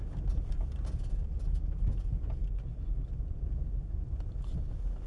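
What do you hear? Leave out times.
Steady low rumble of a vehicle driving over a patched, uneven road, heard from inside the cab, with scattered small rattles and knocks.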